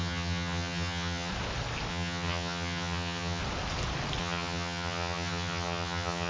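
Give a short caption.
Steady thunderstorm rain falling on a paved courtyard, with low rolls of thunder.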